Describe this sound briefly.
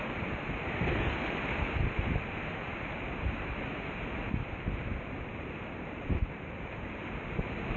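Whitewater rapids of a creek rushing loudly around a kayak, heard close up from the boat, with occasional low thumps and a few sudden short drops in level.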